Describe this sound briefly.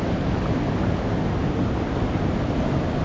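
Steady rushing of a mountain stream's current.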